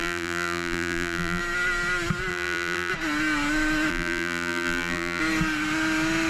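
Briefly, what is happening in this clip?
Yamaha Banshee's twin-cylinder two-stroke ATV engine racing flat out on a dirt oval. Its pitch climbs, drops sharply and climbs again several times as it shifts up through the gears and backs off for the turn.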